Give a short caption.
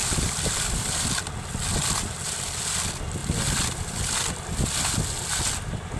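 Water and compressed air gushing and splashing out of a borewell pipe in irregular surges: air-lift flushing, with the compressor's air driving muddy water and silt up and out of the well. Wind rumbles on the microphone.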